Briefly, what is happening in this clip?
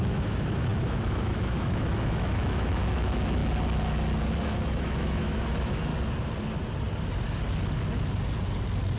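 Steady road noise from riding a motorbike through city traffic: wind rushing on the microphone over the engine's hum and the sound of other motorbikes and vehicles nearby.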